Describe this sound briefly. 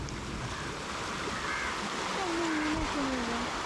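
Sea surf washing steadily on the beach.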